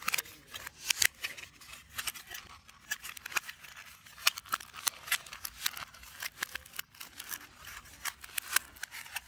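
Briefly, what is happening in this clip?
Hands working 3D puzzle pieces: a steady run of sharp clicks and snaps as parts are pressed out and fitted together.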